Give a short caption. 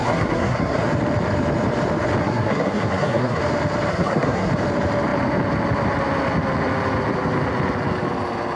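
Sur-Ron X electric dirt bike's motor whining at a steady pitch at cruising speed, over wind and tyre noise.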